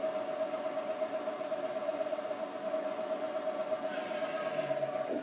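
Haas CNC vertical mill's spindle running with a steady whine while the tool traces above the part without cutting. Shortly before the end a brief high hiss sounds, and then the whine stops abruptly as the spindle shuts off at the end of the program.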